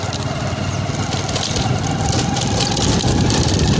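Motorcycle engine running while riding along a rough dirt track, growing steadily louder.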